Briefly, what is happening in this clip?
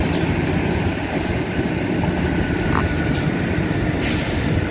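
Heavy-haulage diesel engine running steadily with a low hum.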